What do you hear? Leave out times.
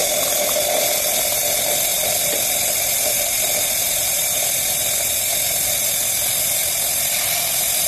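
Steam wand of an ACS Vostok lever espresso machine steaming milk in a stainless pitcher: a steady loud hiss with a steady tone underneath. The steam is quite dry.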